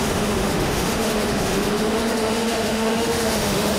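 A 250-size FPV racing quadcopter's motors and propellers buzzing loudly, heard from its onboard camera, the pitch wavering up and down with the throttle.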